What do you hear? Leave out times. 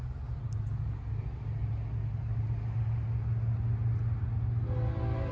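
Two BNSF GE diesel locomotives of an empty sand train approaching, their low engine rumble growing steadily louder.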